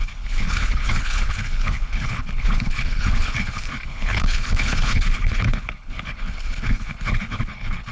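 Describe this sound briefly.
Skis scraping and hissing over packed, groomed snow while wind rumbles on the action camera's microphone.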